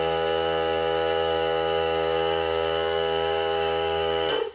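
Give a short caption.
Ryobi 18V ONE+ cordless air compressor's motor and pump kicking on and running with a steady hum, refilling the tank after its pressure dropped below about 90 PSI.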